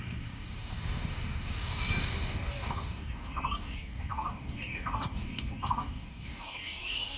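A run of short animal calls, about six in a row roughly every half second, with a brief higher chirping call just before them, over steady outdoor background rumble.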